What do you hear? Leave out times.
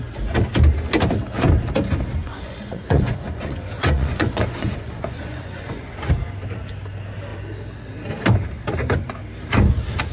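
Irregular clicks, knocks and scrapes of plastic and metal as a Honda Odyssey sliding-door latch assembly and its plastic cover are worked by hand into the door cavity, over a steady low hum.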